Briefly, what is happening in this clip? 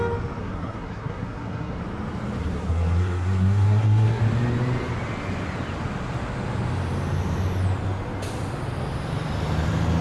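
Heavy truck engine sounds that come and go and rise and fall in pitch.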